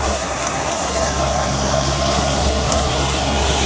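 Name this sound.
mini skid-steer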